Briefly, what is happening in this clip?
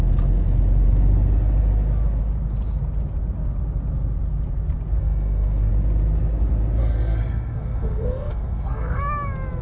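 Steady low road-and-engine rumble inside a moving car's cabin.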